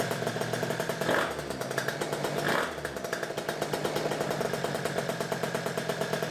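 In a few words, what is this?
scooter engine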